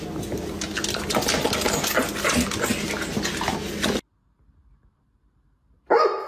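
Dog sounds: a dense, noisy stretch lasting about four seconds that cuts off suddenly, then after a quiet gap a few short sounds near the end.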